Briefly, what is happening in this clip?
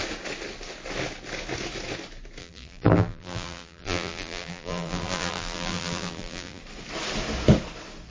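Packaging rustling and crinkling as the parts of a ring light kit are unwrapped and handled.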